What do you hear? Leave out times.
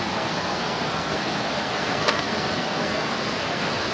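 Steady, even rushing of a waterfall.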